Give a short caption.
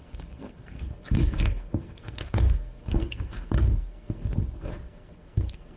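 Close-miked chewing and crunching of Korean fried snacks.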